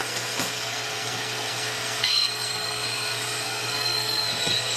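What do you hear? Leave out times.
Hardinge DSMA automatic turret lathe running its cutting cycle on bar stock under flooding coolant: a steady machine hum and cutting noise.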